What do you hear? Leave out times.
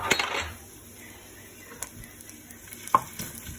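Wooden spatula stirring chopped ginger in a nonstick frying pan: scattered knocks and scrapes against the pan over a light sizzle of the ginger frying in oil.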